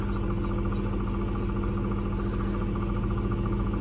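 A steady electrical hum with a fine buzzing edge, unchanging throughout.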